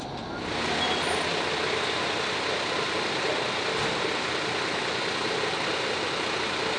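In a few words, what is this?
vehicle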